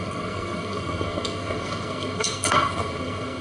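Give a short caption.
A few sharp clicks and taps of a metal fork against a plate of rice while eating.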